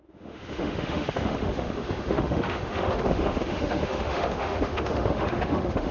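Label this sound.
wind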